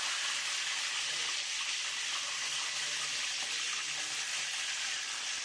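Curry leaves, green chillies and crushed garlic sizzling steadily in hot oil in an aluminium kadai.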